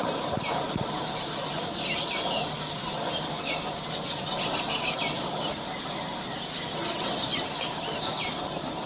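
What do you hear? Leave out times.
Outdoor nature ambience: a steady high-pitched insect drone with scattered bird chirps and a few soft clicks.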